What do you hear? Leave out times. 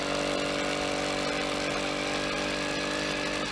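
Motorized bicycle's small engine running while riding, under a steady rush of wind and road noise.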